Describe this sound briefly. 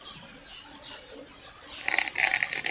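Small rocky stream trickling and flowing steadily.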